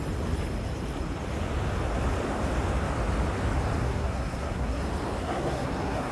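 Ocean surf breaking and washing onto a sandy beach as a steady rush, with wind buffeting the microphone.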